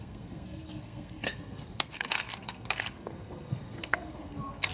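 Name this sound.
cockle shells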